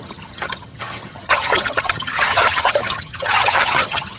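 Water splashing and sloshing in several bursts, each about a second long, with short pauses between.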